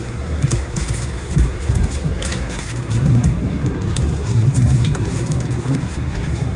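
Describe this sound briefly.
Australian Shepherd puppies moving about on a vinyl plank floor: many small clicks and patters from their paws and claws over close, rubbing handling noise.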